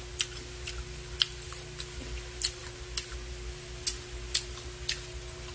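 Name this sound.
ticks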